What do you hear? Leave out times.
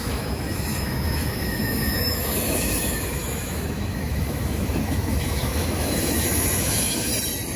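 Double-stack intermodal container train's well cars rolling past at close range: a steady rumble of steel wheels on rail.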